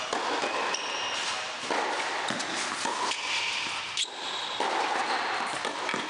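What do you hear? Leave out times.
Tennis rally.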